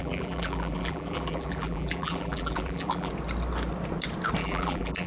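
A person chewing a mouthful of mulhoe, cold raw fish and vegetables, close to the microphone, with many small wet clicks and smacks scattered through it.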